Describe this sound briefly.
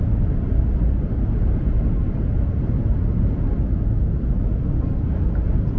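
E7 series Shinkansen running at high speed, heard from inside the passenger cabin: a steady, loud low rumble of running and air noise.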